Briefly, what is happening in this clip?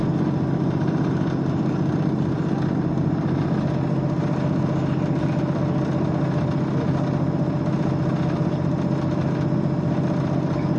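Diesel engine of a passenger train running steadily at a constant pitch, heard from inside the carriage.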